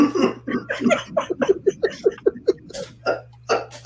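A person laughing hard in quick breathy bursts, about five a second at first, then slowing into fewer, stronger gasping bursts.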